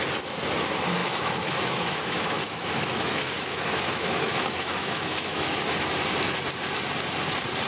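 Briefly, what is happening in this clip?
Case sugarcane harvester working in the field: its engine and elevator run steadily while chopped cane billets are discharged into a trailer beside it, a loud, dense, continuous noise.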